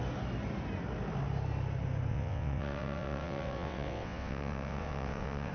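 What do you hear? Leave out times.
Diesel farm tractor engines running steadily, with a tractor driving past.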